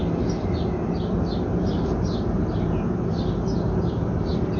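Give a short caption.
Steady low hum of honey bees flying about an opened hive.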